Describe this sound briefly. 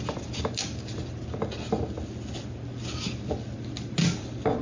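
Floral foam being broken off by hand in small pieces: a run of soft crackles and crunches with a few sharper snaps.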